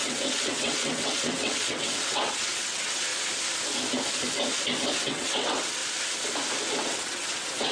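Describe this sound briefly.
Egg fried rice sizzling in a wok over a high gas flame, with a steady hiss from the frying and the burner, while a metal ladle scrapes and clanks against the wok as the rice is stirred and tossed.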